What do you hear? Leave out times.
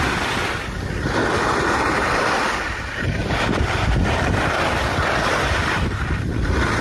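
Wind rushing over the microphone of a skier's handheld camera, mixed with skis scraping and carving on hard-packed groomed snow.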